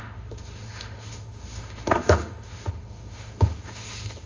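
A few short knocks and clunks of a plastic personal-blender cup filled with soup being handled after its blade lid is screwed on, between about two and four seconds in; the blender motor is not running.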